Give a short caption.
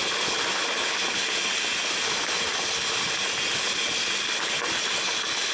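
Steady hiss of wind on the microphone and tyre noise from a mountain bike descending a rocky dirt singletrack, with many small clicks and rattles from the bike over the rough ground.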